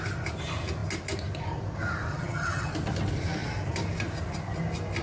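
Watercolour brush scrubbing and swirling paint in a metal palette tin: faint scratching with a few light clicks of the brush against the tin, over a steady low hum.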